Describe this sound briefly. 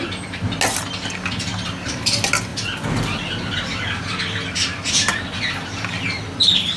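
A metal spoon scraping and clinking against a steel plate as soft food is scooped out, in scattered sharp clicks.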